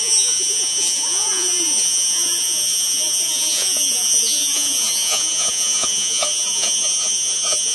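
Steady high-pitched insect chorus, several droning tones held without a break, with faint distant voices underneath and a few light clicks in the second half.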